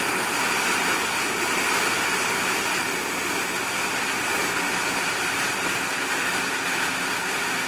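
Steady riding noise from a Honda CBR600RR's inline-four engine at a moderate cruising speed, mixed with wind rush, picked up through a helmet headset microphone.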